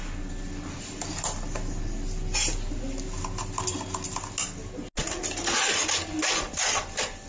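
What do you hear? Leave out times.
Metal spoon scraping and clinking against a stainless-steel mesh strainer while tomato purée is pressed through it. Quick scrapes and taps come in two busy runs, with a quieter stretch in between.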